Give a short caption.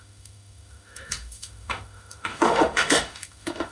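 Stainless steel watches on leather straps being handled and set down on a tabletop: faint taps and rustles.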